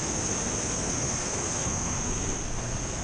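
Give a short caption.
Waterfall on Havasu Creek, a steady rushing roar of water pouring over the rocks, with a steady high-pitched hiss above it.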